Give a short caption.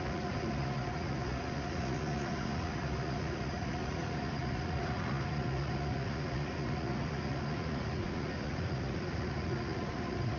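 Steady machine hum with several constant whining tones: a Daewoo Puma 200MS CNC turn-mill center running its C axis, with a shop air compressor running underneath.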